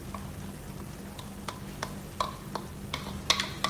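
Metal spoon scraping and clicking against a glass bowl as thick curry sauce is scooped out into a pan, over a light sizzle from the simmering vegetables. The clicks come irregularly and crowd together near the end.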